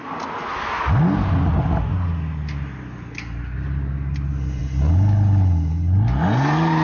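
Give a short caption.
Bentley Continental GT's 6.0-litre W12 engine revving hard as the car accelerates through the gears, its pitch climbing and dropping back at several gear changes.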